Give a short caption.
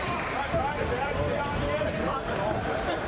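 Basketball game in a large echoing gym: the ball bouncing on the hardwood court, short high sneaker squeaks a few times, and players' and spectators' voices throughout.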